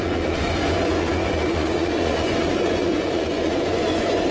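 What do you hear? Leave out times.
Union Pacific office car special passenger train approaching and passing.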